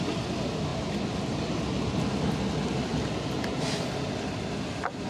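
Steady low rumble of outdoor background noise, with one short sharp click about four and a half seconds in.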